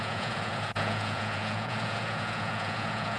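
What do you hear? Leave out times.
Farm tractor engines running steadily while pulling round balers, a continuous even drone with no change in pace.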